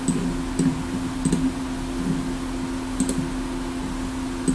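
A handful of faint, sharp computer mouse clicks at irregular intervals, about six in all, two of them close together a little past the three-second mark. They sound over a faint steady low electrical hum.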